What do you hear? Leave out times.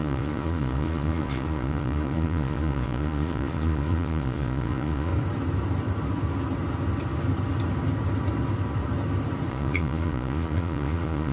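A steady low hum with a few faint steady tones in it, like a running motor, carries on without change.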